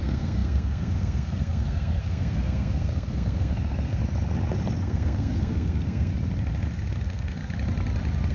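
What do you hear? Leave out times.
Steady, loud low rumble of a vehicle on the move: engine and road noise with no clear changes.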